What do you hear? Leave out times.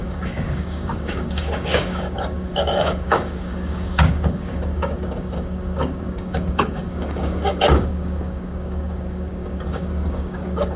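A screwdriver prying and scraping at the styrofoam cover over a refrigerator's air damper.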